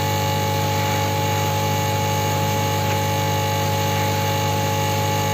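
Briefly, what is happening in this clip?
Steady electrical hum with a few faint higher tones held above it, and a couple of faint ticks.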